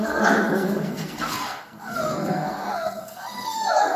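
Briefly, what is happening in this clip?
Three-week-old Alaskan malamute puppies whining and whimpering, several wavering high cries overlapping.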